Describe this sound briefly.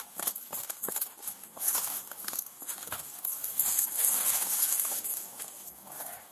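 A police officer running on foot, his footsteps and duty gear knocking and rattling against a body-worn camera.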